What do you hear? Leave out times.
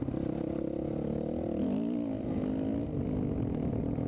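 Dirt bike engine running hard, its pitch rising and falling constantly with the throttle, heard from the rider's helmet.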